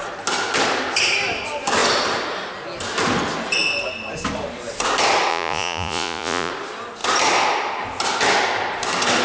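Squash rally: the ball is struck by rackets and hits the walls, a sharp echoing smack roughly every second, with a few short rubber-sole squeaks on the wooden court floor.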